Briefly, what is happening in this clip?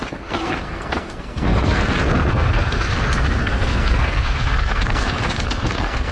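Mountain bike descending a loose, rocky trail: tyres crunching over stones with many quick rattling knocks.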